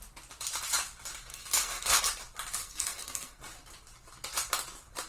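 Foil wrapper of a 2021 Topps Finest Flashbacks baseball card pack being torn open and crinkled by hand, a run of crackling rustles, loudest about a half and one and a half seconds in.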